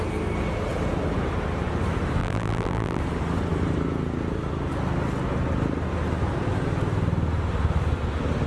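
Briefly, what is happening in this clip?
Steady road-traffic noise with a constant low rumble, and a few faint light clicks and rustles on top.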